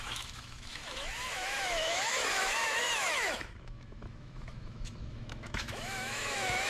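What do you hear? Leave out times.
Top-handle chainsaw cutting through a dead maple limb, its engine pitch sagging and recovering as the chain bites into the wood.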